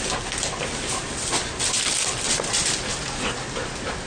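Dogs stirring close by: a few short whimpers among scattered clicks and rustles, loudest about two seconds in.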